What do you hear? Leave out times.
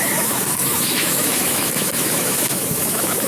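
Feral pigeons flapping their wings as they take off and land among a feeding flock. Sharp wing claps come here and there.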